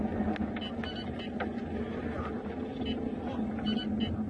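Steady engine and road noise heard from inside a car driving at highway speed, with a few short high pips and light clicks over it.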